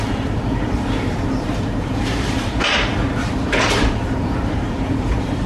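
A single sharp clunk about three seconds in, like something being shut or knocked in a kitchen, and a second, shorter noise about a second later, over a steady low hum.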